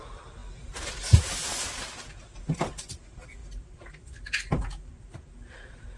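Handling noises while tidying: a brief rustle with a thump about a second in, then a few light knocks and clacks, such as plastic clothes hangers being handled.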